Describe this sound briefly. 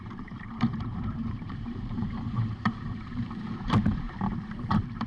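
Sailing dinghy under way: wind buffeting the microphone and water rushing along the hull, a steady loud rush broken by frequent sharp knocks and slaps.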